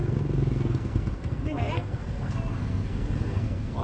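A motor scooter's small engine running close by, a steady low drone.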